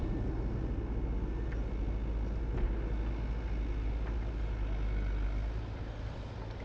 Lithuania, Utena, excavator in the distance
working excavator in the distance as cars pass by